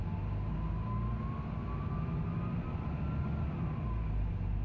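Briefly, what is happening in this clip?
Volvo B9TL double-decker bus heard from inside the passenger saloon while driving: its diesel engine gives a deep steady drone. Over it, whines from the Voith automatic gearbox and driveline rise and fall in pitch several times as the bus gathers speed and changes gear.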